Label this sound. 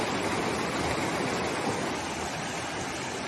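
river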